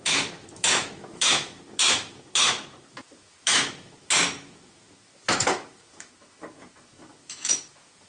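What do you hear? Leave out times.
Hammer blows on the steel yoke of a truck driveshaft U-joint, used in place of a press.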